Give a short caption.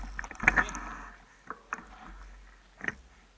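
Mountain bike rolling down a dirt trail.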